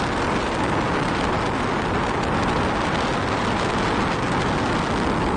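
The fan of a 38-litre Hindware Froid air cooler running, its air blowing straight onto the microphone at the front louvres: a loud, steady rush of wind noise.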